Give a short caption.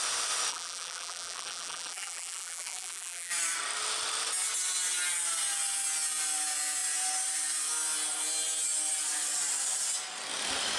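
Angle grinder with a cut-off wheel cutting corrugated sheet-metal roofing: a loud, continuous grinding whine whose pitch wavers as the wheel bites into the metal.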